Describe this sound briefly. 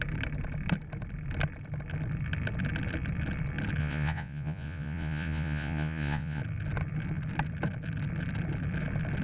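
Bicycle ridden at speed on a road: wind rushing over a handlebar-mounted microphone and tyres rolling on the tarmac, with a steady hum throughout.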